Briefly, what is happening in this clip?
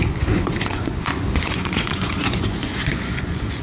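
Hands handling a plastic phone case: faint scattered clicks and light rustling.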